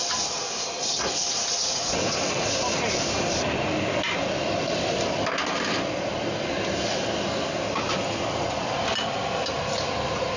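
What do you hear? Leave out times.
Cooking in a wok over a gas burner: frying noise and bubbling egg gravy for hor fun, with the long metal wok spatula scraping and knocking against the wok now and then.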